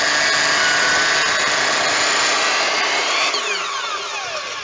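Handheld circular saw running and cutting through a wooden beam. About three and a half seconds in, the trigger is released and the blade spins down with a falling whine.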